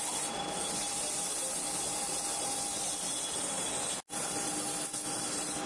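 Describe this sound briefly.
Hand-held abrasive pad rubbing against a metal pulley spinning on a mini lathe: a steady sanding hiss over the lathe's steady motor whine.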